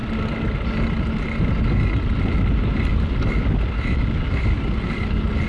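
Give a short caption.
Bicycle riding along an asphalt road: wind rushing over the microphone and tyres rolling on the road surface make a steady rumble.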